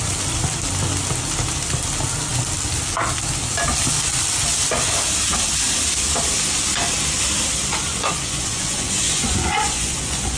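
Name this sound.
frying food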